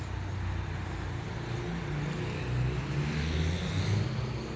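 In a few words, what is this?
road traffic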